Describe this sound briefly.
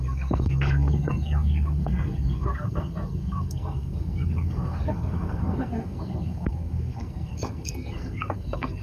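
Chickens clucking, over a wood fire crackling under a cooking pot.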